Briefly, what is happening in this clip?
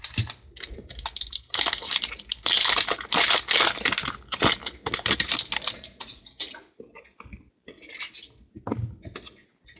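Foil wrapper of a football trading-card pack being torn open and crinkled.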